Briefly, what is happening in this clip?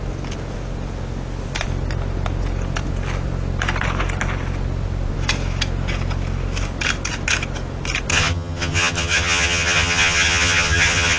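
Scattered light clicks of plastic trays and packets being handled.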